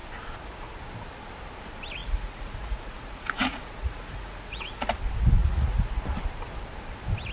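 African elephant bull crunching spekboom roots as it chews: a couple of sharp crunches midway, then a run of heavier crunching a little past the middle. A bird repeats a short high call about every two and a half seconds.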